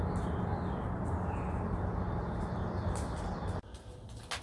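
Steady outdoor rushing background with a few faint bird chirps. At about four seconds in it drops away to a quieter wood campfire crackling with a few sharp pops.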